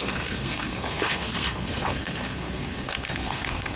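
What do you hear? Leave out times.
Wet mud and shallow water sloshing and squelching underfoot, with scattered small clicks and a steady high hiss.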